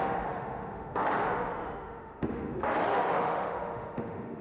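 Squash ball struck with a racket and hitting the court walls: three loud thumps, each with a long echo in the enclosed court, and a few lighter taps in between.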